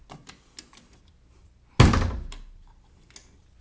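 A few light clicks, then a single loud thump about two seconds in that rings out briefly: a closet door being swung open and knocking against its stop.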